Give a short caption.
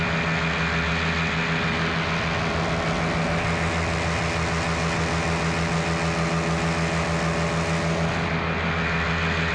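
Miniplane Top 80 paramotor, its single-cylinder two-stroke engine and propeller running at a steady throttle.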